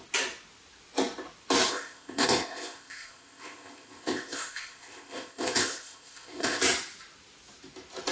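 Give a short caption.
Irregular knocks, taps and scrapes of hands and tools against the wooden bottom panel of a bathroom vanity cabinet while it is marked out.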